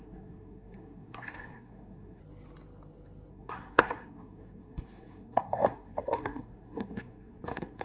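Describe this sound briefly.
Chinese cleaver chopping fresh coriander on a wooden cutting board.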